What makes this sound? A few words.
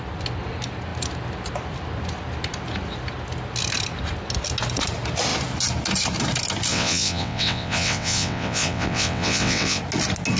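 ratchet wrench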